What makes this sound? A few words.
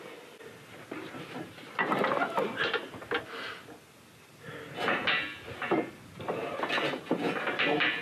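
metal tools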